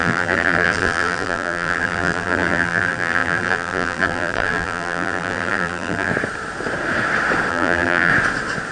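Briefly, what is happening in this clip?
Skis running through deep powder snow.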